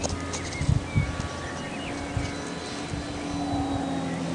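Distant radio-controlled model airplane's motor and propeller giving a steady drone, dropping in pitch near the end.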